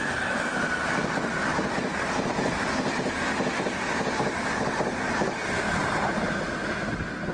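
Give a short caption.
Irish Rail 201 class diesel-electric locomotive passing at speed with a Mk4 intercity train.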